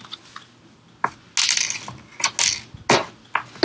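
Handling noises at a sewing machine as a sewn garment is worked at the machine: a run of sharp clicks and crinkling rustles, starting about a second in.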